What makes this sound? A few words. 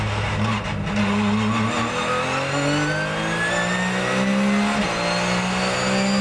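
race car engine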